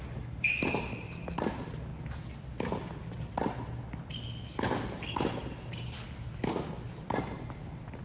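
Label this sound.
tennis racquet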